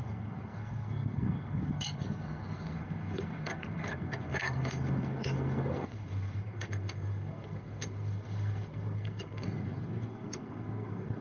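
Light metallic clicks and clinks as the rear shock spring and its retainer on a Husqvarna FE450 dirt bike are handled and shifted by hand during a spring swap. Under them runs a steady low hum that drops slightly in pitch about halfway through.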